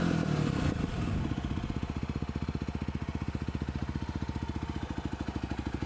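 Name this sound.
motorcycle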